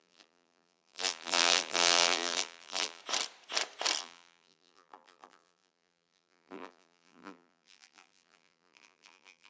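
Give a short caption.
Cordless power tool, likely a power ratchet, running in short bursts as it backs out the 14 mm bolts holding the AC compressor bracket to the engine.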